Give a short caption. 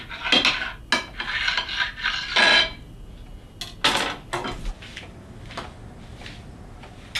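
Dishes and cutlery clinking at a dining table: plates set down and a fork tapping and scraping on a glass dessert plate, in irregular clinks and knocks.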